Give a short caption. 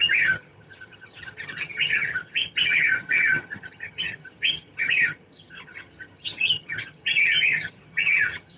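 Red-whiskered bulbuls singing at a cage trap.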